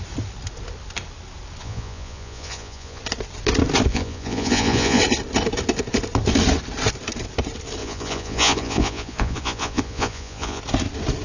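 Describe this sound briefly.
Scattered sharp clicks and taps of a laptop's heatsink and cooling-fan assembly being handled and worked loose from the motherboard.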